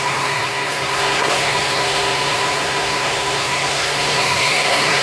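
FlashForge Creator 3D printer's extruder stepper motor running steadily during filament loading, driving PLA filament through the heated nozzle. A steady whine of several tones over a constant hiss.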